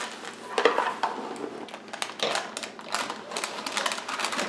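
Parchment paper rustling, with light clicks and clatter of a metal baking pan and a spatula, as a cake is lifted out of the pan by its paper liner.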